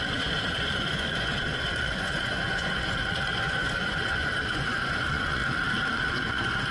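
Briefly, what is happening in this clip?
Steady engine-like hum with a high whine over it, heard underwater.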